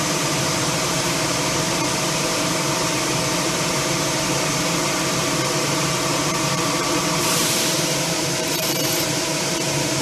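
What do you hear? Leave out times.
CNC machining centre running a tool-setter cycle.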